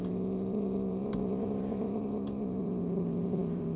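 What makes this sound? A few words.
cat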